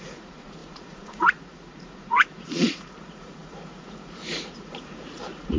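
Ducks giving two short, rising squeaky calls about a second apart, then two soft brief rustles and a low thump near the end.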